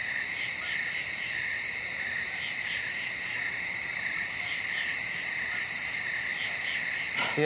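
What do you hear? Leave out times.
Crickets chirping, a steady high trill that carries on without a break.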